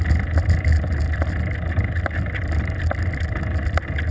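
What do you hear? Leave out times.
Steady muffled rumble of wind and road noise picked up by a bicycle-mounted GoPro camera while riding along a paved road, heaviest in a low rumble.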